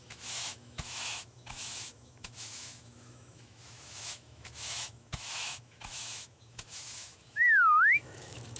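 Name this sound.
whistle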